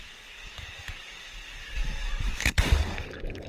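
Water noise with low rumbling on the microphone, broken by two sharp knocks close together a little under two and a half seconds in.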